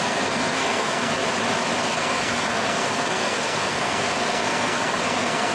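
Heavy thunderstorm rain falling steadily, an even hiss. A single click near the end.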